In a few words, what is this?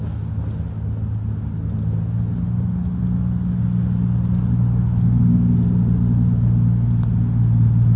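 engine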